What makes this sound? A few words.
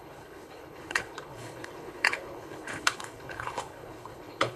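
slime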